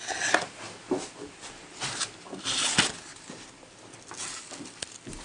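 Light taps, scrapes and rustles of an old cardboard box and a round paper lid being handled and set down on a wooden table.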